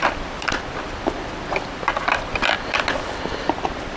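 Sharp plastic clicks and knocks as a Blu-ray disc is pressed onto the hub of a steelbook's clear plastic disc tray and the case is handled. The loudest, sharpest click comes about half a second in, with a quicker run of smaller clicks around the middle.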